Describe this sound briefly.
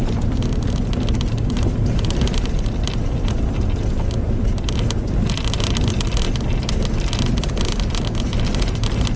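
Inside the cabin of a Jeep driving on a gravel road: steady engine and road rumble, with tyres on the gravel and frequent small rattles and clicks.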